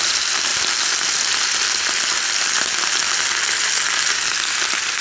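Steak searing in hot rice bran oil in a non-stick frying pan: a steady sizzle with scattered small pops.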